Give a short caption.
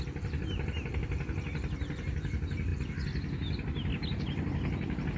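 Many short, quick bird chirps scattered throughout over a steady low rumble.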